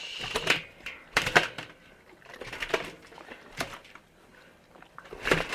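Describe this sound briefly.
A large catfish struggling in a stainless-steel bowl as hands and a cloth hold it down: irregular knocks and slaps against the metal, with rustling of the cloth.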